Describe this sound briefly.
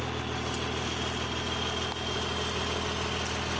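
City bus's rear-mounted diesel engine idling steadily.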